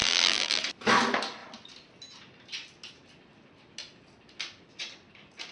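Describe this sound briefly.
A person handling fishing rods and gear.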